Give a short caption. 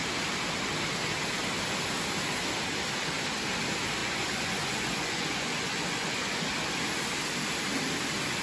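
Drying blower of an automatic rollover car wash gantry blasting air over a car's body to push the rinse water off, a steady loud rushing hiss with no let-up.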